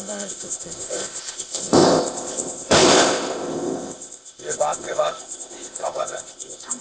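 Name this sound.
firecracker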